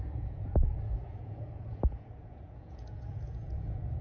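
Handling noise as a metal-bracelet wristwatch is turned over in the hand: three short sharp knocks, the first loudest and the last at the very end, over a low steady hum.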